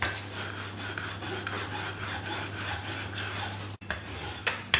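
Wooden rolling pin rolling back and forth over a firm, chilled puff pastry dough on a floured tabletop, a steady rubbing sound. It breaks off about four seconds in, followed by a few light knocks.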